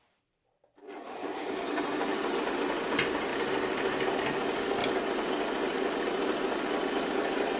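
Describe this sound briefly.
Toyota Jeans JS021 electric sewing machine stitching through fabric at a steady speed.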